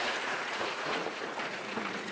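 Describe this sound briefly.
Debris falling just after a mortar shell explosion: a dense crackling hiss of grit, dust and wooden splinters raining down.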